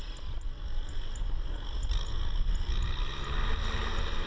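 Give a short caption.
Kubota M6040SU tractor's diesel engine running under load while pulling a disc harrow through dry soil, with heavy wind rumble on the microphone.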